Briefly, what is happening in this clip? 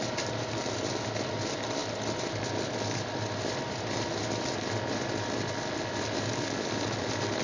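An old 50-volt mains transformer buzzing steadily under heavy load, pushing about 80 amps of AC into a 12-volt sealed lead-acid battery.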